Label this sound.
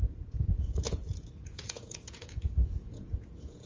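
chipmunk eating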